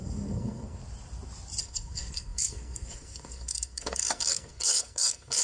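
Socket ratchet wrench clicking as it is swung back and forth to tighten a nut on a car's front strut tower. The clicking becomes steady and louder about four seconds in, in quick strokes about three a second.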